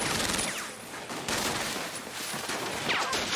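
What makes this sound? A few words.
gunfire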